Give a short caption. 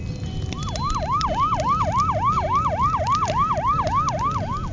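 Fire truck siren in yelp mode.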